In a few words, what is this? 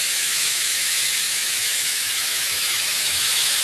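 steam locomotive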